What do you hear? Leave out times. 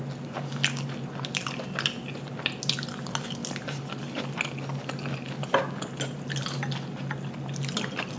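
Close-miked chewing and small wet mouth clicks of someone eating stir-fried minced pork and mashed potatoes.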